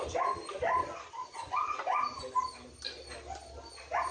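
A dog barking repeatedly in short, quick barks, about two or three a second, with a pause of about a second before they start again near the end.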